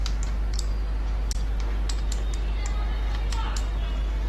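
Irregular light clicks at a computer, about a dozen, scattered unevenly, over a steady low hum.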